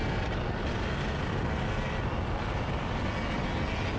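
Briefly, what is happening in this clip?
Dirt bike engines running and revving in a group ride, their pitch rising and falling several times.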